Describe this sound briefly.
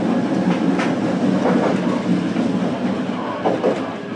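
Running sound of a JR Kyushu BEC819 series DENCHA battery-electric train, recorded aboard motor car KuMoHa BEC819-309: a steady rumble.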